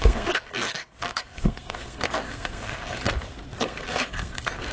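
Inflated latex twisting balloon (an orange 260) being handled and knotted, nozzle tied to tail into a loop: irregular short rubbing and scraping of rubber against rubber and gloved fingers.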